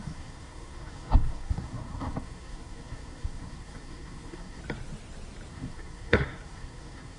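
Dog gnawing a raw lamb leg bone: irregular sharp cracks and clicks of teeth on bone with wet chewing in between. The loudest crack comes about a second in, and another sharp one comes near the end.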